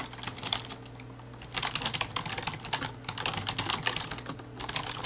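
Typing on a computer keyboard: a short run of keystrokes near the start, then a quicker, denser run from about one and a half seconds in, over a faint steady hum.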